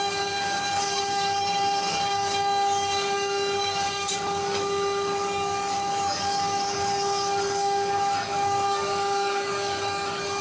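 Multi-head CNC router's spindles running with a steady high-pitched whine over a hiss as the bits carve a relief pattern into a wood panel.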